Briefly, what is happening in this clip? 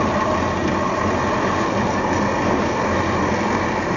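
A 1 hp Wellsaw Model 8 horizontal band saw running, its blade cutting down through a wooden block with a steady noise.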